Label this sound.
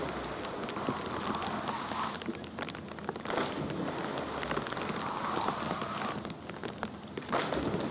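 water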